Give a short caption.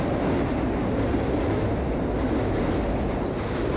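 Street traffic heard from a bicycle.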